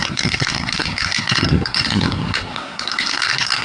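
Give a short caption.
Metal spoon scraping and clinking against a stainless steel bowl in quick, irregular strokes, crushing hibiscus petals into rose water.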